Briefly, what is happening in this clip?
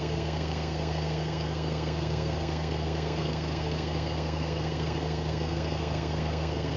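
Band sawmill running steadily as its blade saws through a large suar wood block, a constant machine hum with a steady pitch.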